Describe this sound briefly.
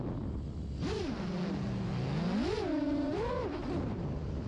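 Eight-inch FPV freestyle quadcopter with two-blade 8x4.5 props on 2807.5 motors, heard through its onboard GoPro: a loud, steady, pitched prop buzz.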